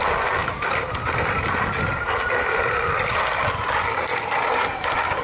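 Children's bicycles rolling along a concrete street: a steady rolling hiss with scattered small clicks and rattles, and a faint thin squeal that slowly rises in pitch.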